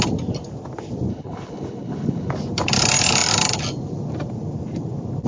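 Raccoon being skinned on a trailer hitch skinning machine: two harsh, hissing bursts of about a second each, one at the start and one about two and a half seconds in, over low rustling and handling noise.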